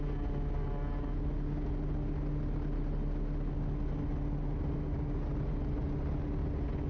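Quest Kodiak's single turboprop engine and propeller at takeoff power during the takeoff roll: a steady drone whose pitch rises a little at first, then holds.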